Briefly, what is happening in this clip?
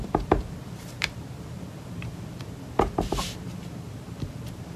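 Clear leaf stamp on an acrylic block tapped onto an ink pad and pressed onto cardstock.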